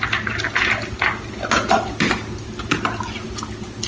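A dog eating dry kibble from a plastic bowl: irregular crisp crunches and clicks of the pieces, the loudest a little past the middle.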